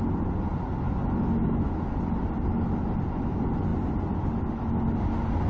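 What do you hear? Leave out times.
Keisei 3050-series electric train running at speed, heard from the driver's cab: a steady rumble of wheels and traction motors.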